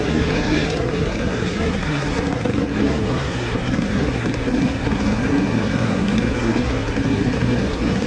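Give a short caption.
A 300 cc two-stroke enduro motorcycle being ridden. The engine note climbs and falls again and again as the bike accelerates and shifts through the gears.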